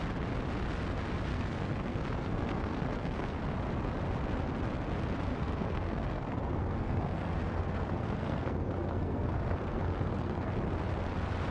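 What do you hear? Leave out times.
Robinson R22 helicopter in flight: a steady low drone from its piston engine and rotors under heavy, constant wind rush on the microphone.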